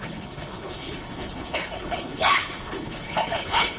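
A dog giving short, high-pitched barks while working around an agility jump: a single bark, a louder one, then a quick run of three.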